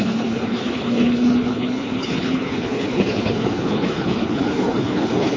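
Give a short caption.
Rhaetian Railway electric locomotive pulling away.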